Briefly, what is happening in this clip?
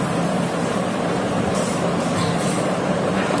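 Steady background hiss with a low hum, over which a paper napkin rustles softly a few times as it is handled and smoothed flat on a table.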